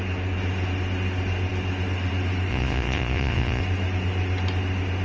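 A steady low mechanical hum with an even hiss over it, like a running motor or fan.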